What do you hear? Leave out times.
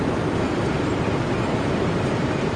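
Viking-style steel striker struck against flint to throw sparks onto charred cord.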